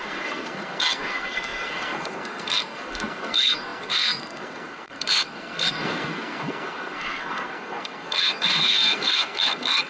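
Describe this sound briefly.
Spinning reel being cranked.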